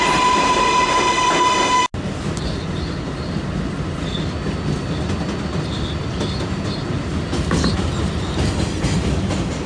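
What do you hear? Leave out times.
New York City Subway 7 train of R188 cars moving along the platform, its traction motors whining in a steady high tone over the wheel rumble.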